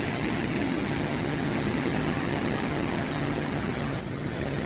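Shallow river rushing over rocky rapids and a small weir, a steady, even rush of water.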